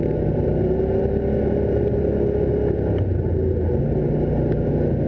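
Quad bike (ATV) engine running steadily under way, its pitch easing up slightly about half a second in, with water splashing as the quads drive through a flooded road.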